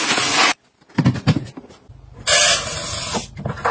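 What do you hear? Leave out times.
A run of short, separate household handling sounds: items being cut, turned and set down on a counter, changing abruptly from one to the next.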